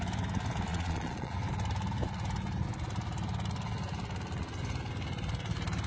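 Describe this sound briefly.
Engine of a boat-type paddy tractor running steadily under load as it works through a flooded rice field.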